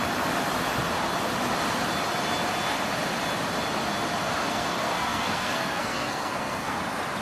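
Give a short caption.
Tatra KT4 articulated tram rolling along street track amid passing road traffic.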